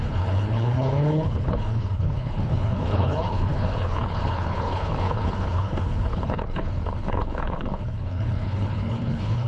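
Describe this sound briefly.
Compact demolition derby car's engine running hard, its revs climbing several times as the driver accelerates, over a loud continuous rattle of engine and chassis.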